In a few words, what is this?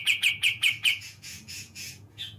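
songbird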